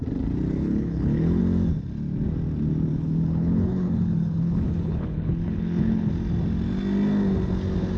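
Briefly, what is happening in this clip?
Yamaha Tri-Moto 225 three-wheeler's single-cylinder four-stroke engine being ridden, its pitch rising and falling with the throttle.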